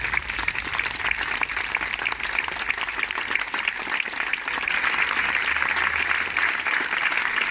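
A crowd applauding: a long, steady round of many hands clapping.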